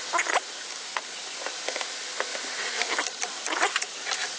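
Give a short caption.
Metal saw-chain links and small metal parts clicking and rattling irregularly as the chain and guide bar are handled and fitted onto an angle-grinder chainsaw attachment.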